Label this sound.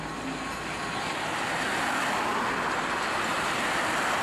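road traffic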